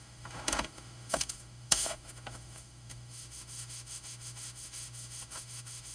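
Foam applicator loaded with pan pastel rubbing over cardstock: a few separate scrapes in the first two seconds, then quick back-and-forth strokes at about three a second.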